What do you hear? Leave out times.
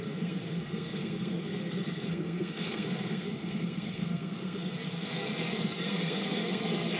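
Gale-force wind blowing across the microphone over breaking lake surf: a steady, rough rushing noise.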